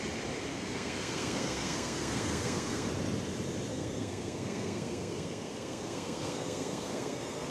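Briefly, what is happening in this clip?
Ocean surf breaking and washing up a sandy beach.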